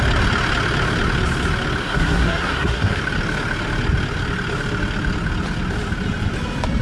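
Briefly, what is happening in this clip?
Toyota LandCruiser 79 Series engine idling, a steady low rumble.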